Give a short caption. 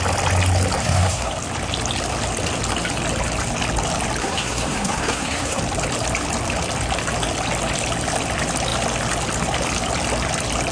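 Garden fountain water splashing and trickling steadily into its stone basin.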